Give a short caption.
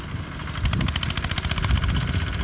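Engine of a walk-behind tractor converted into a four-wheel-drive ride-on tractor, running under load while pulling a three-disc plough through dry soil.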